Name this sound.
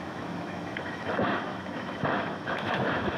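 diving board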